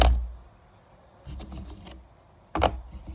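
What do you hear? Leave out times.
Steel parts of a bearing puller kit clicking and knocking against each other and against their moulded plastic case as they are handled.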